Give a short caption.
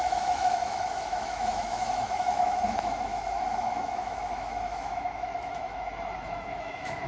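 Inside a moving SMRT C151B metro car (Kawasaki–CSR Sifang): continuous wheel-and-track running noise with a steady mid-pitched tone over a low rumble.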